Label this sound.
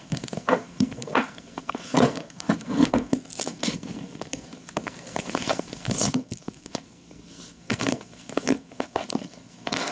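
rustling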